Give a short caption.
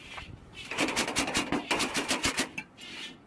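Stick arc welding tack welds on a steel boat hull plate.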